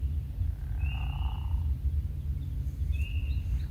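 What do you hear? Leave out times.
Outdoor chorus of small animals calling.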